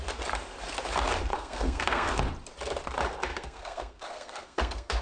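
A goodie bag of small boxed beauty products being tipped out onto a table: a continuous jumble of rustling and clattering packages with low knocks.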